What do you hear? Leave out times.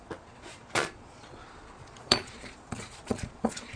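Stone pestle knocking and scraping against a granite mortar while stirring a wet spice paste.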